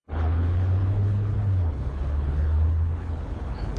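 A vehicle engine runs close by as a low, steady drone over city street traffic noise. The drone drops in pitch about two seconds in and fades a little after three seconds.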